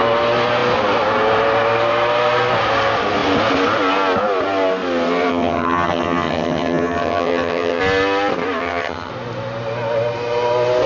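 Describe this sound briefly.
Wolf Thunder GB08 sports-prototype race car's high-revving engine accelerating up a hillclimb course, its pitch climbing through each gear and dropping back at every upshift.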